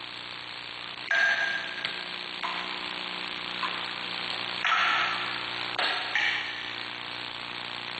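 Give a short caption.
Sharp metallic clanks and taps at irregular intervals, each ringing briefly, over a steady low hum.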